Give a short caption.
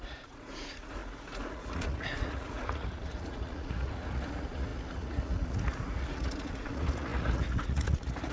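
Mountain bike descending a dirt singletrack, heard from a camera riding along: wind buffeting the microphone and tyres rolling over dirt, with a steady hum through most of it and sharp knocks from bumps.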